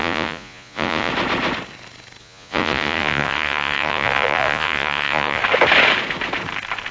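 Water-cooled .30 caliber Browning machine gun firing in bursts: two short bursts of under a second each, then a long burst of about four and a half seconds.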